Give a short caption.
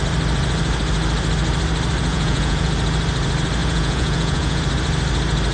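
A light helicopter's engine and rotors drone steadily, heard from inside the cabin.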